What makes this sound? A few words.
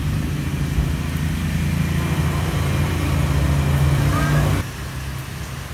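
motor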